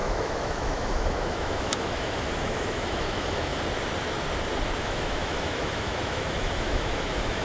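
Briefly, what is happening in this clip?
Steady wash of water pouring over a low-head dam spillway and running through a shallow rocky river, with wind gusting on the microphone.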